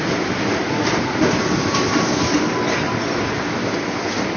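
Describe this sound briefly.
KRL Commuter Line electric multiple-unit train pulling into the platform and rolling past at close range, its wheels and running gear rumbling louder as it comes alongside.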